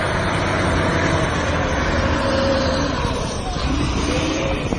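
Wheel loader's diesel engine running, its pitch dipping and rising again a little before the end.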